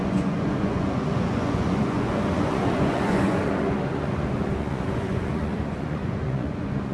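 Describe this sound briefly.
Two coupled renovated TGV PSE high-speed trainsets rolling slowly past at a station platform as they pull in: a steady rolling rumble with a low motor hum, swelling slightly past the two-thirds mark, with a couple of short sharp clicks.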